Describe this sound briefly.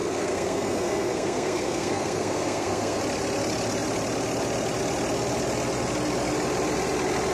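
Tractor engine running steadily under load as it drives a belt-powered wheat thresher, the thresher running with it in a loud, continuous machine noise.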